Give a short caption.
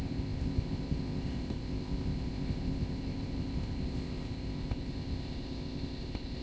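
Passenger airliner cabin noise in flight: a steady, loud rumble of the engines and rushing air, with a faint high whine held on top.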